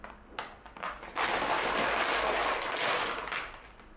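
A plastic snack bag crinkling and rustling as it is handled. A few light clicks come first, then a dense, loud crinkle for about two seconds.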